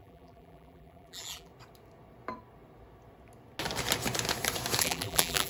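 Plastic bag of roasted sesame seeds crinkling and rustling as it is tipped and shaken over a bowl, starting about three and a half seconds in and lasting about two seconds. Before that, only a soft swish and a light clink from a spoon serving tuna poke onto rice in a glass bowl.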